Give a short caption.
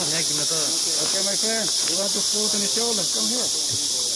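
Dense, steady, high-pitched chorus of rainforest insects such as cicadas and crickets, with low voices talking underneath.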